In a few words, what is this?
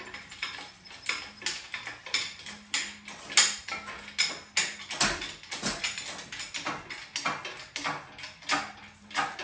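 engine hoist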